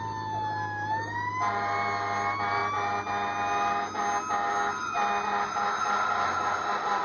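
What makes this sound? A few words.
fire truck siren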